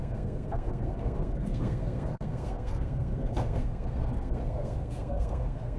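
Konstal 105Na tram running: a steady low rumble of the car and its wheels on the rails, with a momentary dropout a little under two and a half seconds in.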